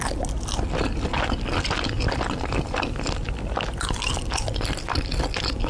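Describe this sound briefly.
Close-miked biting and chewing of a macaroni-and-cheese pizza slice with a bread crust: many short, sharp mouth clicks and bites follow one another.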